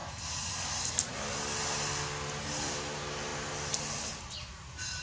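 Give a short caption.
Leafy vine shoots rustling, with a few sharp snaps as leaves are picked off the stems.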